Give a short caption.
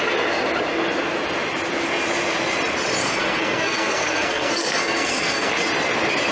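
Triple Crown RoadRailer trailers on rail bogies rolling steadily past, with the wheels rumbling and clattering over the rail joints. High-pitched wheel squeals come and go several times.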